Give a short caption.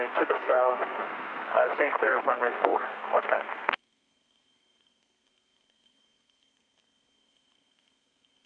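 Two voice transmissions over an aircraft's VHF radio, heard through the headset audio feed. Each starts and cuts off abruptly, the first ending with a click. Between them the feed is nearly silent apart from a faint steady high tone.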